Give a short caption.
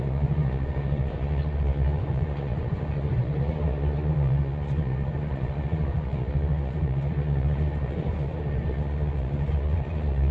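Steady running noise of a passenger train at high speed, heard from inside the coach: a continuous low rumble of wheels on rails.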